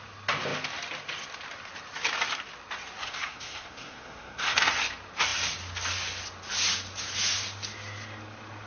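A large sheet of paper rustling and crinkling as it is lifted, folded and smoothed by hand, in a run of irregular bursts that stop about a second before the end.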